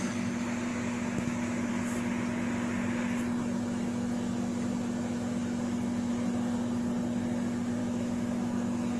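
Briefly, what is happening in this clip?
Steady low machine hum with faint hiss: room tone.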